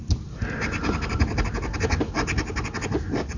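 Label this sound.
scratch-off ticket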